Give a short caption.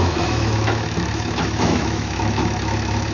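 JCB 3DX backhoe loader's diesel engine running, revving up and dropping back several times as the front loader bucket lifts and digs sand.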